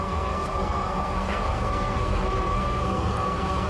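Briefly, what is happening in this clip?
A steady machine hum made of several level tones.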